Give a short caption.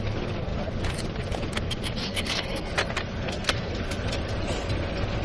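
Inside a bus cabin: a steady low rumble from the bus, with frequent sharp rattles and clicks scattered throughout.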